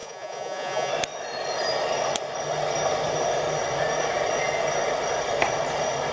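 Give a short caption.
A steady hum of background noise, broken by four sharp clicks.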